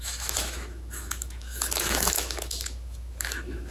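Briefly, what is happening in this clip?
Packaging being handled and unwrapped.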